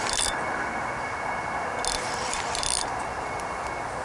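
Fishing reel clicking and rattling a few times while a hooked carp is played on the rod, the clicks bunched around two to three seconds in, over a faint steady outdoor hiss.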